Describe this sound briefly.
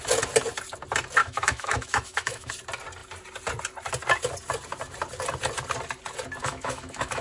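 Washing-up brush scrubbing a plastic washing machine soap drawer in a bowl of water, with rapid brush strokes and splashing.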